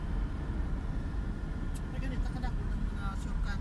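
Steady road and engine rumble inside a car's cabin moving at highway speed, with passengers' voices faintly over it in the second half and a short click about two seconds in.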